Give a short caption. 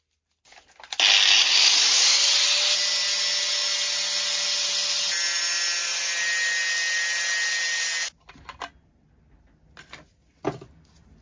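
Angle grinder with a flap disc running and grinding on steel in two spells.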